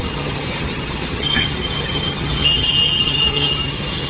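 Traffic on a flooded street: a steady low rumble of engines and churning water, with a few short, high horn beeps about one and a half seconds in and again around three seconds.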